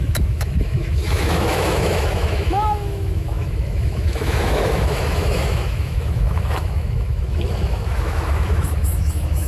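Sea waves washing in, swelling and falling back about every three seconds, over a steady low rumble of wind buffeting the microphone.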